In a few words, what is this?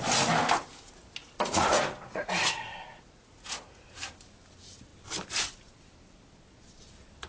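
furnace filter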